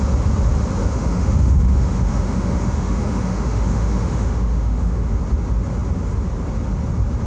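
Steady road noise inside a moving car's cabin: a low rumble with a hiss of tyres on wet pavement. A brief louder swell comes about one and a half seconds in, and the hiss eases about halfway through.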